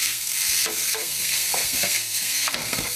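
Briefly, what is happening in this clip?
Egg fried rice sizzling in a hot oiled nonstick pan while a wooden spatula stirs and tosses it, with frequent short scrapes and knocks of the spatula against the pan over a steady sizzle.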